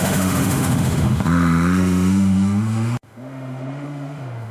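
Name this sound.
rally car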